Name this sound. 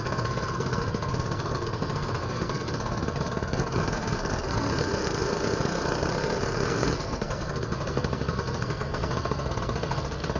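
scooter engine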